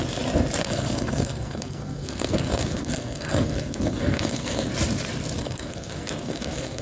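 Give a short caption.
Eels grilling over an open fire.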